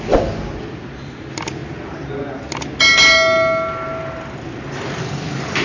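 Metal weight-training gear clanging: a few light metallic clicks, then about three seconds in a sharp clang that rings on for about a second and a half, typical of a Smith machine bar and iron plates knocking together during a set.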